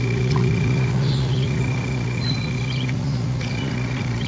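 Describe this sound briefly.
A steady low hum.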